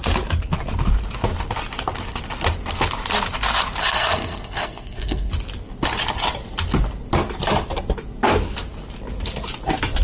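Basketball trading-card pack wrappers being crinkled and torn open, with cards handled and tapped: an irregular rustle broken by a few sharp clicks about two-thirds of the way in.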